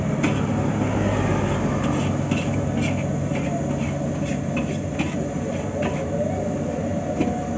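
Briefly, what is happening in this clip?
A metal spatula scrapes and clanks against a steel wok as fried noodles are stir-fried.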